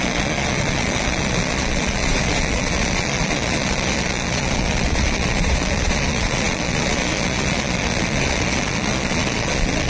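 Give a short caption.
River water rushing steadily over a low concrete weir and down its stepped spillway, with a few brief gusts of wind buffeting the microphone.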